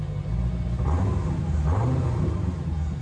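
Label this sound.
car exhaust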